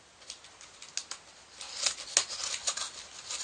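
Packing tape on a cardboard box being cut open with a small blade: a few sharp clicks at first, then a quick run of snips and crackling tape from about one and a half seconds in.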